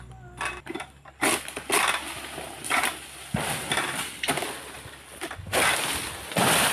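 Camel King 111 pole sickle pulled through oil palm frond bases: a series of crunching, rasping cutting strokes, roughly one a second, with louder, longer strokes near the end.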